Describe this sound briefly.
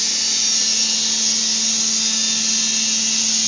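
Egg keema frying in butter and oil in a pan, a steady sizzling hiss over a constant low hum.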